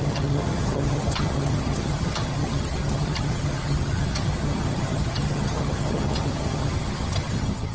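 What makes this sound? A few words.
rain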